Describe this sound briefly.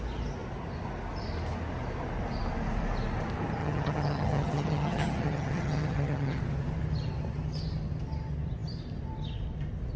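Street ambience: a steady traffic rumble.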